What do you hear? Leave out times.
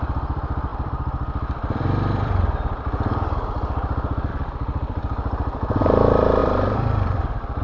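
Husqvarna 701 Enduro's single-cylinder engine pulling the motorcycle along a dirt track, its pitch rising and falling as the throttle opens and closes.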